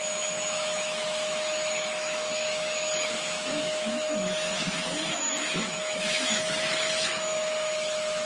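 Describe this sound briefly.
Vacuum cleaner running steadily with a constant whine over its suction hiss.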